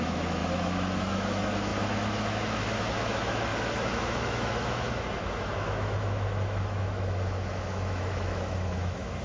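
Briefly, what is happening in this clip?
Heavy diesel engines of a Komatsu D58P bulldozer and dump trucks running steadily under load as the dozer pushes soil.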